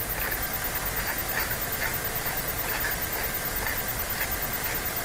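Computer mouse scroll wheel clicking, a faint tick about twice a second, over a low steady hum.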